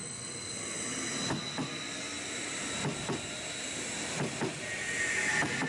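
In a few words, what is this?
train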